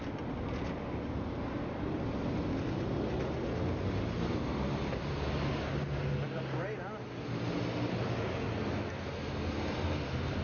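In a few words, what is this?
motorcycle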